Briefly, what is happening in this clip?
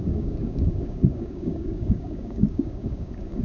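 Muffled underwater sound picked up by a submerged camera: a low, churning rumble of moving water with gurgling, and scattered sharp clicks.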